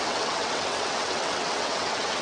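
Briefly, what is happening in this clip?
Steady rush of flowing water, an even hiss that holds without a break.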